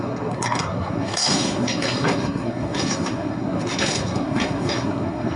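A few light clicks and knocks of tableware being handled, the sharpest about one and a half seconds in, over a steady low hum.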